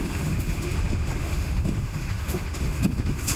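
Wind buffeting the microphone as a steady low rumble, with a few faint wet clicks of a man chewing seafood.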